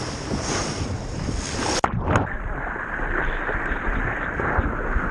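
Seawater sloshing and rushing against a waterproof action camera held at the ocean surface, a steady noisy rush. It breaks off abruptly about two seconds in and resumes duller.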